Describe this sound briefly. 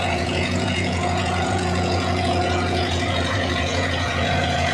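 Old Belarus tractor diesel engine running steadily under load, turning a flour mill (aata chakki) through pulleys and flat belts while the mill grinds grain.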